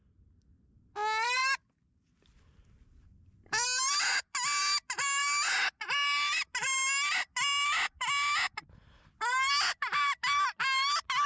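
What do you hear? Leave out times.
Predator call sounding a dying-rabbit distress cry to lure coyotes in.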